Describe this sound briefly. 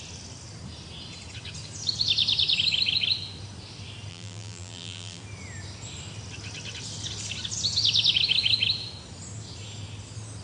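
A songbird singing.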